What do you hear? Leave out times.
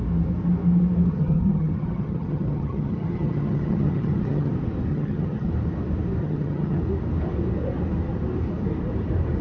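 Yongin EverLine Bombardier ART 200 light-metro train running between stations, heard from inside the car: a steady low rumble of wheels on rail.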